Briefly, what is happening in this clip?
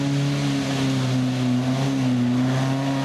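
Volkswagen Beetle's air-cooled flat-four engine working hard under load as the car climbs a muddy trials section, the rear wheels throwing up earth.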